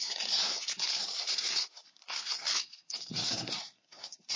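Clear plastic sleeve crinkling in irregular bursts as paper instruction booklets are slid back into it, with brief pauses between handlings.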